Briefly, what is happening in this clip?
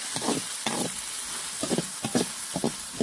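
Diced potatoes sizzling in hot oil in a blackened iron wok.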